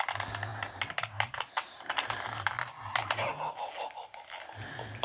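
ASMR sounds of guns being rubbed and handled close to a microphone: a dense run of quick scratches and clicks, with a faint low sound coming and going underneath.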